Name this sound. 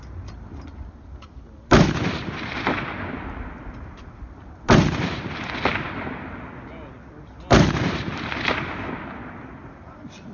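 rifle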